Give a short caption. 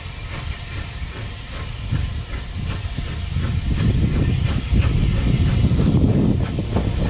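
Steam locomotive passing with a train of carriages.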